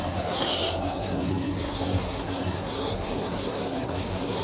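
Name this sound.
birds and insects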